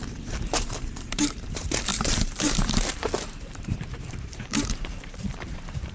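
Footsteps of a person moving quickly over pavement and gravel, with crunching and rustling from the handheld camera and clothing, and a few sharper knocks about one, two and four seconds in.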